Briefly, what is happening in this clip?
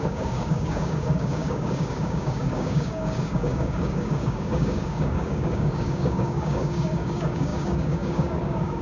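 SMRT C751B metro train heard from inside the carriage while running at speed.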